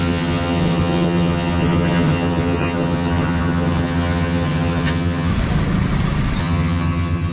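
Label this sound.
road traffic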